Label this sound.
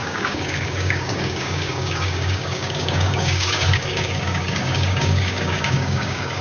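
running water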